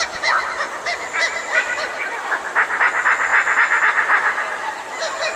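Animal calls: a run of short, high-pitched calls, several a second, densest and loudest in the second half.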